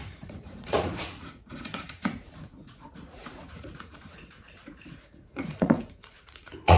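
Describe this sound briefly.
Irregular plastic clicks, taps and rattles from handling a shotgun microphone and fitting it onto the top of an LED light on a mini tripod mount.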